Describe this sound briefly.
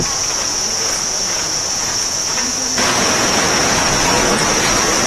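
Steady high-pitched trill of crickets in a late-summer forest insect chorus.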